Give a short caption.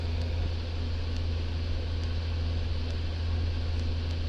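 A Socata TB10 Tobago's four-cylinder Lycoming piston engine and propeller droning steadily in cruise flight, heard from inside the cockpit.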